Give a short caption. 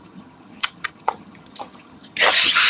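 Hand balloon pump pushing air into a latex balloon.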